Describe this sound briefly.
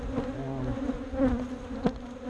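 Honeybees buzzing steadily around an open hive, a continuous low hum from the bees on the exposed frames. Occasional sharp knocks and clicks of hive equipment being handled.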